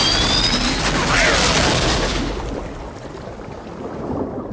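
A crashed cargo jet's engine still running in the sea, a high whine rising in pitch over a loud rushing rumble. The noise eases to a lower rumble about halfway through.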